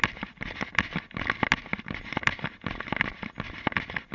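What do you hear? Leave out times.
A runner's strides crunching on a gravel track, heard through a body-worn camera as a rapid, continuous crackle of scuffs and knocks.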